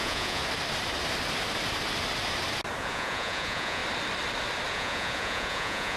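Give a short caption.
Steady rushing of a large waterfall on the Genesee River, white water pouring over rock ledges into the gorge.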